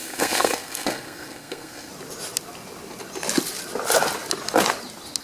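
Footsteps crunching and scuffing on gravel and dry dirt: a few irregular steps, the sharpest crunch a little before the end.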